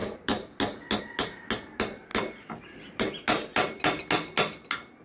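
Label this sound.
chisel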